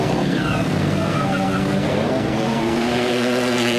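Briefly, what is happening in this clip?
Several demolition-derby minivan and SUV engines revving hard, their pitch climbing and dropping again and again as the vehicles back up and charge.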